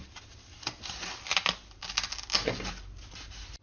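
Short bursts of rustling and scraping as a sheet of polyethylene packing foam is handled and cut on a wooden workbench, about four of them, cut off abruptly near the end.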